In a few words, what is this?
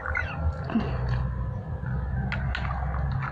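spray bottle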